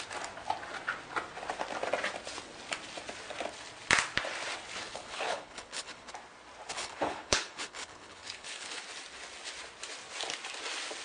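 Plastic bubble wrap and a cardboard shipping box rustling and crinkling as a package is lifted out and handled, with two sharp cracks, one about three and a half seconds in and one about three seconds later.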